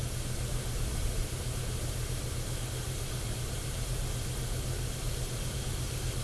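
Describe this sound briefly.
A steady low mechanical hum with no distinct knocks or clicks.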